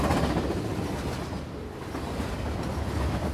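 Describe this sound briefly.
CN diesel-hauled freight train passing at close range.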